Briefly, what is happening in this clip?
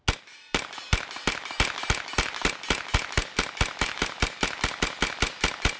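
Freedom Ordnance FX-9 9mm straight-blowback carbine in rapid semi-automatic fire.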